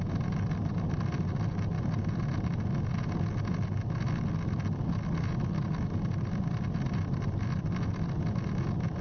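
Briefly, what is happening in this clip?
Steady cabin noise inside a Boeing 777-300ER in its climb: an even, deep drone of the GE90-115B engines and the airflow over the fuselage, unchanging throughout.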